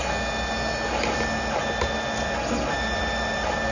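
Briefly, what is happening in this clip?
Lulzbot TAZ 5 3D printer printing.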